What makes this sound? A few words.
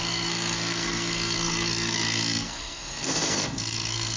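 milling machine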